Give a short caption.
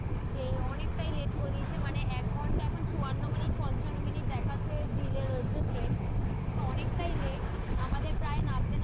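Steady rumble of a moving Indian Railways sleeper-class coach heard from inside, with indistinct voices over it.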